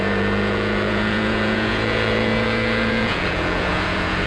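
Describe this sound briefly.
Husqvarna Svartpilen 401's single-cylinder engine on its stock exhaust, heard from the saddle at expressway speed.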